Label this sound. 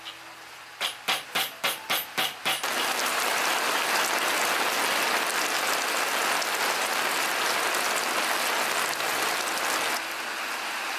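rain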